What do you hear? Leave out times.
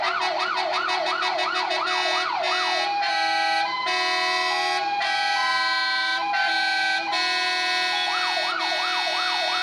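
Fire engine sirens sounding together and switching patterns. A fast yelp opens.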